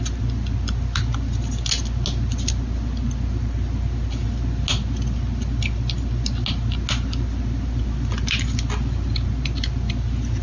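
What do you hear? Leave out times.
Scattered small clicks and taps of plastic and metal smartphone parts being handled, the phone's frame and flex-cable connectors pressed and moved on a silicone mat, over a steady low hum.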